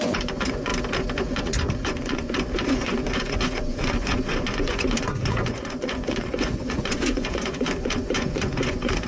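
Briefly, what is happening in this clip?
Ridgid K9-204 FlexShaft drain cleaner running, its drill-driven cable spinning inside the kitchen sink drain pipe: a rapid, even rattle over a steady motor whine.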